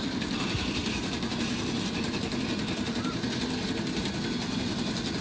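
A steady engine-like drone running without a break, with indistinct voices behind it.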